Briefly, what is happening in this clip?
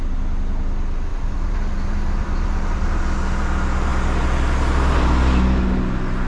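Two cars pass on a two-lane road.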